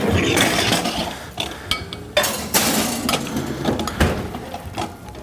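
Wire potato masher knocking and scraping against a ceramic casserole dish as cooked winter squash is mashed, a series of irregular clinks and knocks.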